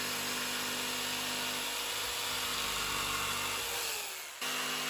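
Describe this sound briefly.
Electric jigsaw sawing through pallet wood slats, its motor running steadily with the blade chattering in the wood.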